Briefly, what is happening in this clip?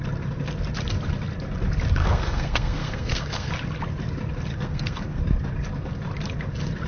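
Water sloshing and trickling against a small fishing boat's hull over a steady low rumble, with scattered light clicks and a few louder low thumps.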